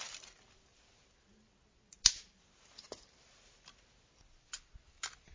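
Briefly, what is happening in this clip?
Thin dry twigs snapped by hand: a few sharp cracks.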